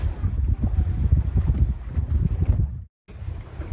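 Wind buffeting the microphone over the wash of sea water along a small sailboat's hull, a gusty low rumble. The sound cuts out for a moment about three seconds in.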